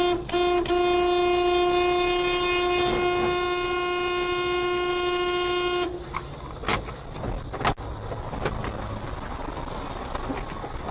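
Car horn honking: a few quick toots, then one long loud blast of a single steady note lasting about six seconds. After it stops comes a noisy traffic rumble broken by several sharp clicks.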